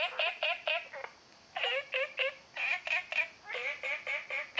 綠屋民宿, 桃米里 Taiwan - Small ecological pool
Frogs sound, Small ecological pool
Zoom H2n MS+ XY